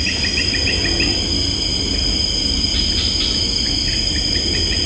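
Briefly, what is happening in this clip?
Night chorus of rainforest insects.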